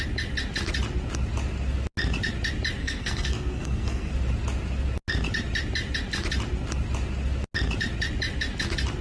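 House gecko (Hemidactylus) calling: a series of quick, sharp chirps at about three to four a second, in runs of two to three seconds that break off briefly and start again, over a steady low hum.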